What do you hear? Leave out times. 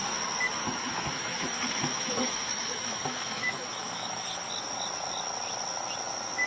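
Insects trilling steadily at two high pitches.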